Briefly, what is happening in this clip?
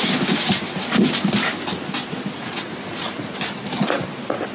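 Golden retriever puppies, nearly five weeks old, wrestling on a hard vinyl floor.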